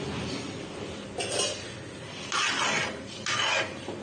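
A metal spoon scraping and clinking against a metal cooking pot while cooked rice is stirred: three short scrapes about a second apart.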